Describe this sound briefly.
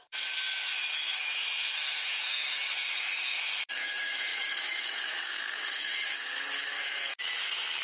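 A scribe scratching a line onto steel square tubing.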